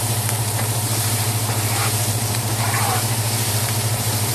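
Onions and garlic sizzling in olive oil in a hot frying pan, over a steady low hum.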